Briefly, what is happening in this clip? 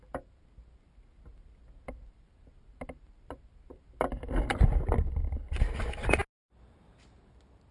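Shoes burning in a metal bucket, the fire crackling and popping.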